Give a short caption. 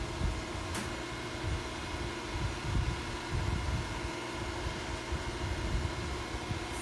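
Hydraulic exhaust pipe bender running as a length of steel exhaust tubing is bent: a steady machine hum with an uneven low rumble under it, and a few sharp metallic clicks.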